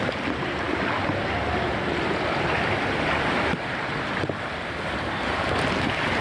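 Rushing white water of a river rapids ride, heard from inside a raft: a steady wash of water noise with a few light knocks.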